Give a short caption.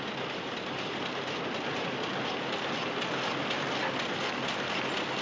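Cigarette packing machines running at speed.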